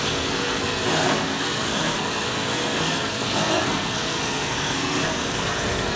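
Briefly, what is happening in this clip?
QD-600S copper wire granulator line running, with motors and the chopping of scrap cable making a loud, continuous mechanical din over a steady hum.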